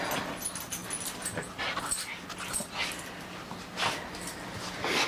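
Two small dogs, a Maltese-poodle mix and a Shih-Tzu-Pekingese mix, scuffling in a padded dog bed: a string of short, faint rustles.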